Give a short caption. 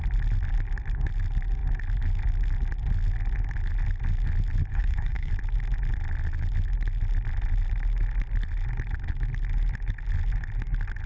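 Steady, loud road noise of a bicycle rolling along a dirt road, picked up by a camera mounted on the bike: a heavy low rumble from wind on the microphone and tyre and frame vibration, with a constant hiss above it.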